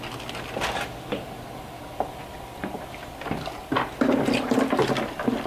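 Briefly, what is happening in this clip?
Freshly cooked snack sticks lowered by gloved hands into an ice-water bath in a cooler, chilling them after cooking.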